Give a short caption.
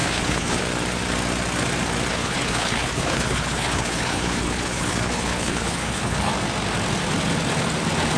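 Stinson L-1's nine-cylinder Lycoming R-680 radial engine running with the propeller turning.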